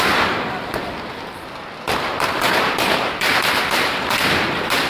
Stephansplatz, Vienna - New Year 2009 (schuettelgrat)
New Years Celebrations at Viennas Stephansplatz, Binaural Recording, Fireworks, People and the bell of St. Stephens Cathedral